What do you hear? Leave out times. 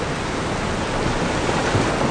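Steady wash of Gulf of Mexico surf on the beach, with no single loud event.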